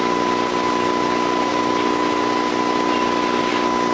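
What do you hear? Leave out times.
Steady hiss with a constant high whine and a low electrical hum, unchanging throughout: the background noise of an old videotape transfer.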